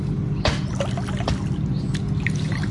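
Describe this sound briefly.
A steady low hum with scattered sharp clicks over light water trickling at the edge of a pond.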